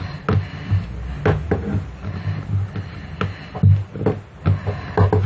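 Irregular light taps and knocks of hands and a white plastic roller on a craft board as a lump of modelling dough is pressed and rolled flat, over a low steady hum.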